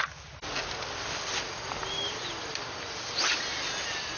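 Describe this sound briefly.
Steady high-pitched drone of insects in pond-side vegetation.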